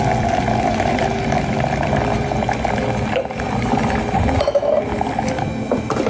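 A bubbling liquid sound, with a few sharp knocks and clinks in the second half.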